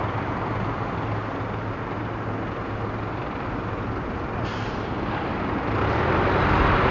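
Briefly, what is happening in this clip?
Airbus A330-243 airliner on final approach.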